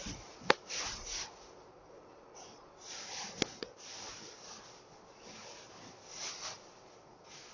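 Plastic bags of garments rustling as they are handled. Two sharp clicks, about half a second in and again near the middle, are the loudest sounds.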